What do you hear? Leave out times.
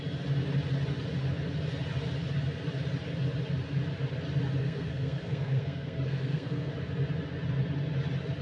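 Onion, tomato, ginger and garlic paste frying in hot oil in a kadhai as it is stirred with a metal spoon. It starts faint.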